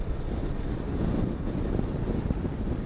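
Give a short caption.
Car on the move: steady road and engine rumble, with a faint high whine that wavers in pitch.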